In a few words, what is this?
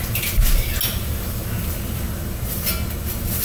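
water tap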